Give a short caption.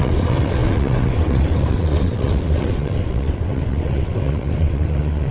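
Freight train's gondola and hopper cars rolling past, a steady rumble of steel wheels on the rails.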